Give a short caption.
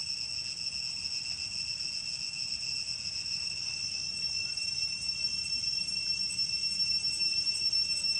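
Steady, shrill insect drone.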